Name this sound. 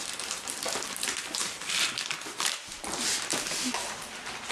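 plastic wrap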